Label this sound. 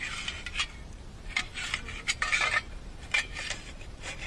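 knife cutting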